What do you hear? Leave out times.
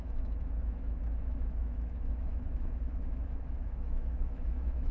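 A road vehicle driving: steady low rumble of engine and tyres on the road.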